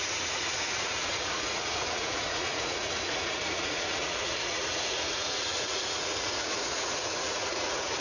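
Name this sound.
steam locomotive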